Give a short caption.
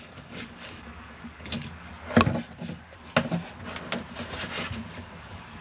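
Hands working fuel hoses onto plastic fuel-line fittings: scattered clicks, taps and rubbing.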